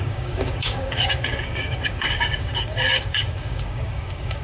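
Metal knitting needles clicking lightly against each other as stitches are knit, a few faint scattered clicks over a low background hum.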